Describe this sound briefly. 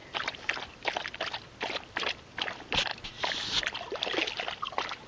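A Weimaraner lapping river water.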